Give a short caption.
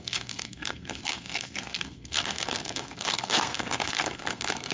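Foil wrapper of a 2017 Topps Opening Day baseball card pack crinkling and tearing as it is torn open by hand.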